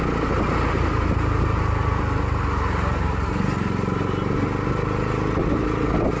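Bajaj Pulsar NS200's single-cylinder engine running through a custom aftermarket exhaust while riding at low speed, with a bassy exhaust note.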